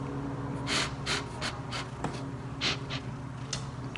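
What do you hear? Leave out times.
A man crying without words: a series of short, sharp sniffs and gasping breaths, several in a row, over a steady low hum.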